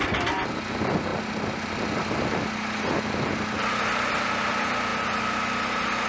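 Portable aircraft ground heater's small engine running steadily. About three and a half seconds in, a steady high whine joins the engine note.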